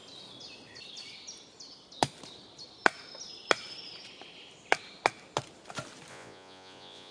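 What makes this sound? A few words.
knife splitting wood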